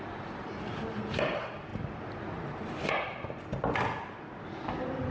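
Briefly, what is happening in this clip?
Chef's knife cutting through a peeled apple onto a wooden cutting board: several knocks of the blade striking the board, three of them sharp and loud.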